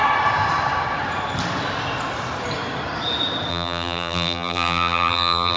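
Busy volleyball gym in a large indoor hall: a steady din of players and spectators calling out, with a few sharp ball hits on top. The calls grow louder about four seconds in.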